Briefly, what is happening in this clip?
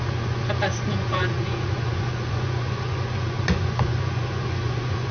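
A steady low mechanical hum.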